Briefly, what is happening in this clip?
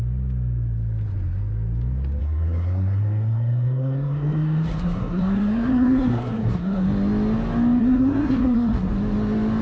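Turbocharged 2.0 L four-cylinder of a tuned Mitsubishi Lancer Evolution X, heard from inside the cabin as it accelerates away.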